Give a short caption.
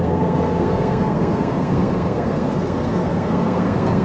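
Interior of a 2012 Ford Fiesta driving at a steady speed: even road and tyre noise with the 1.6-litre four-cylinder engine's steady drone underneath.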